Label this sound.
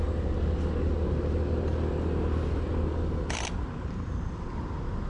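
camera shutter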